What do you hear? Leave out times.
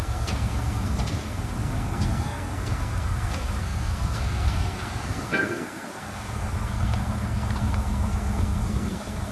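Union Pacific diesel freight locomotives working under power to get a mixed freight moving from a stand, a steady deep engine rumble.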